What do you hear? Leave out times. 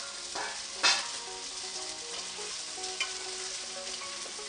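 Flat green beans (papdi) sizzling and frying in hot oil in a non-stick kadai as they are stirred with a wooden spatula. A few sharp clacks of the spatula against the pan break through the steady sizzle.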